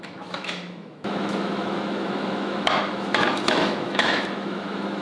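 A convection microwave oven humming steadily, the hum cutting in suddenly about a second in, with several sharp knocks and clicks between two and a half and four seconds in as its door is opened and the metal cake tin inside is handled.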